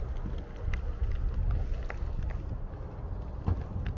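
Wind rumbling against the camera microphone as it moves, with a few scattered light clicks through it.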